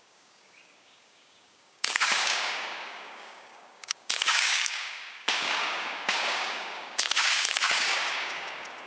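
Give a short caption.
Rifle shots at an outdoor range.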